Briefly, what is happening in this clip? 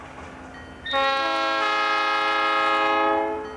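Southern Pacific diesel locomotive's multi-chime air horn sounding for a grade crossing.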